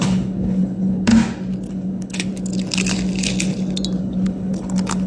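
A raw egg knocked once, sharply, on the rim of a bowl, then crackling as the shell is pulled apart and the egg drops in.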